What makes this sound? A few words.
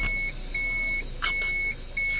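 reversing beeper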